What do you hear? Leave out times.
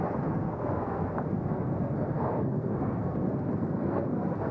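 Strong wind rumbling on the microphone over the rush of a rough sea, swelling a few times.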